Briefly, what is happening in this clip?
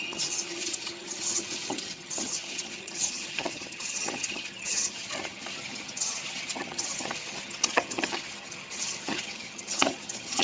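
Hands mixing wet, spice-coated grated potato and onion in a metal wok: soft wet rustling with scattered clicks and scrapes against the pan, over a steady hiss and a low hum.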